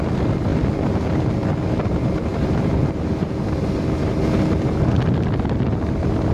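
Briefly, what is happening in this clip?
Outboard motor of a speedboat running steadily at high speed, with wind buffeting the microphone and water rushing past the hull.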